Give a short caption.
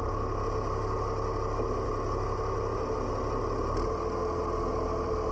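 International Harvester Farmall 1066 tractor's diesel engine running steadily while driving, heard close from the hood.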